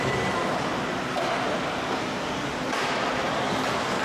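Radio-controlled 4WD off-road buggies racing on an indoor dirt track: a steady whirring noise of motors and tyres, echoing in the hall, broken by two sharp knocks about a second and a half apart.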